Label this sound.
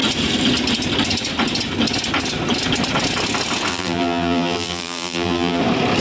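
diesel engine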